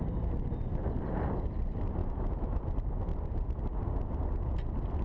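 Steady low rumble of wind buffeting the camera's microphone on an open boat, with faint small ticks throughout.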